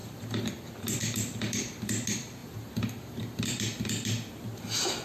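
Light, irregular clicks and taps of multimeter probe tips against a hand blender's circuit board and plastic housing, with a quick cluster of them about three and a half seconds in.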